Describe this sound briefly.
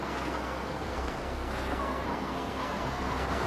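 Ocean surf breaking and washing up a sandy beach: a steady rush of noise over a low rumble.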